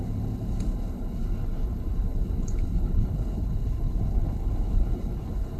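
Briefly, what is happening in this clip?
Car heard from inside the cabin.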